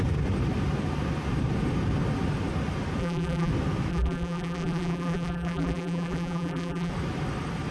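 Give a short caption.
Steady low rumble and hiss inside the cockpit of an Airbus A320 taxiing on the ground with its engines running.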